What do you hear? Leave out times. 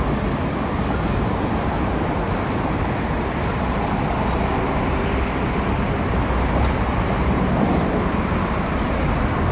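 China Railway DF11G diesel locomotives running with a steady low rumble as the train draws slowly in toward the station.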